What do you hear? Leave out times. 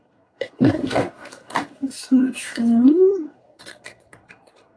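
Paper and tape handling on a craft table: tape pulled off a roll and torn, and paper pieces rustled, pressed down and set aside, in short separate bursts.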